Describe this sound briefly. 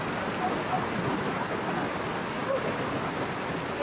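Steady rush of moving water, with a few faint brief sounds over it.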